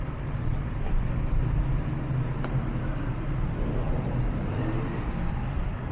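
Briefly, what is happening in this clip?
Steady low background rumble.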